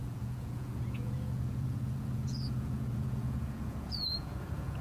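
An engine's low steady hum that fades out about four seconds in, with a few short bird chirps over it; the loudest is a sharp falling chirp just after four seconds.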